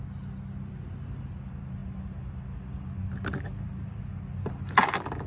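Plastic sprocket cover being taken off a DeWalt cordless pole saw: two sharp clacks, the second and louder about four and a half seconds in.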